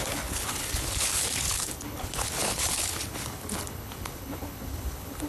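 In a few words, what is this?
rustling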